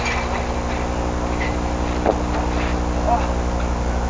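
Steady electrical hum under faint voices, with one sharp knock a little over two seconds in from the kids scuffling in the chain-link cage.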